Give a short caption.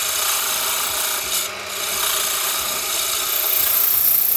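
Small tabletop circular saw cutting a piece of queen conch shell, a continuous gritty rasping as the shell is pushed through the blade.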